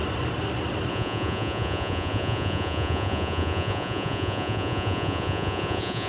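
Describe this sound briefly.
Steady mechanical hum of an indoor pool room, with a faint high whine.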